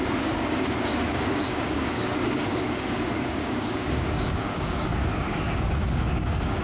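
EF81 electric locomotive running light at low speed, a steady rumble whose low end grows louder about three and a half seconds in as it comes closer. Small birds chirp over it.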